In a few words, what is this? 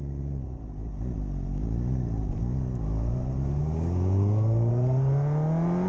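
motorcycle engine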